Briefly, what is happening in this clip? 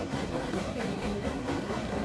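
Freight train of high-sided open-top cars rolling past, its wheels clicking over the rail joints in a steady rumble that swells and eases.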